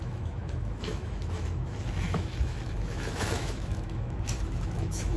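A handbag being unzipped and the crinkly wrapping stuffed inside it pulled out, rustling in several short bursts.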